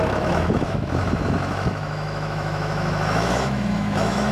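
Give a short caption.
John Deere cab tractor's diesel engine running at idle.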